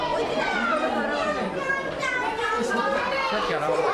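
Many children talking and calling out at once in a classroom, their high voices overlapping into a continuous chatter.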